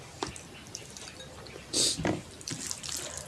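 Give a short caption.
Close-miked eating sounds.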